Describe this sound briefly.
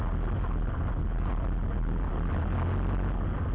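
Race vehicle's engine running loud and steady under way, heard through an onboard camera microphone, the level close to distortion.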